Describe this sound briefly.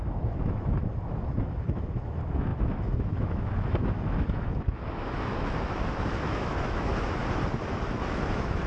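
Wind rushing over the microphone of a camera mounted on a moving motorcycle, with a low rumble underneath.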